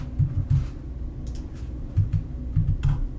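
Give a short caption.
Typing on a computer keyboard: irregular key clicks as a short terminal command is entered.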